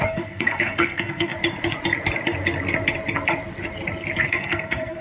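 Wire whisk beating an egg in a glass bowl: rapid, irregular clicking and tapping of the wires against the glass, over a steady low hum.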